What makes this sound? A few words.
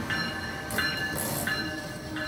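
train horn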